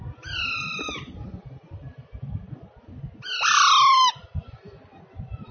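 Young Alexandrine parakeet calling twice: two drawn-out calls, each under a second long and dropping in pitch at the end, about three seconds apart, the second louder.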